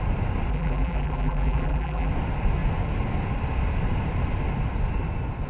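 Mac Studio (M1 Max) cooling fans running as a steady rush of air. A faint high-pitched whine comes in about four and a half seconds in: the high-pitched cooling-system noise that Mac Studio owners complain of.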